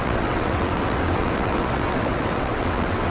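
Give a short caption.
Ocean surf breaking and washing in among rocks on the shore: a steady rumble with a hiss of foam over it.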